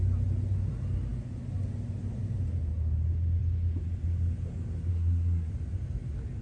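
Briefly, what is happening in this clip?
Low, steady rumble of a vehicle engine running, with faint voices in the background.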